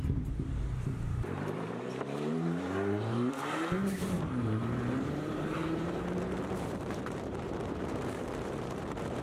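Loud-exhausted car engine accelerating: the engine holds steady, then revs climb about a second in and drop sharply near the middle at a gear change. Revs then rise more slowly and level off into a steady drone.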